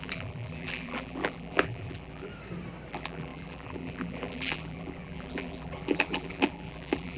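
Scattered small clicks and rattles of plastic wiring connectors being handled and pushed together in a Yamaha Mio scooter's handlebar wiring harness, with a sharp click about one and a half seconds in and a quick cluster of clicks near the end.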